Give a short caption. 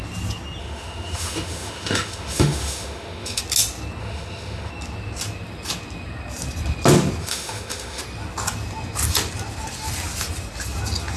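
Cardboard packaging and paper leaflets being handled: scattered taps, knocks and rustles as a small product box is opened and its inner box and papers are taken out.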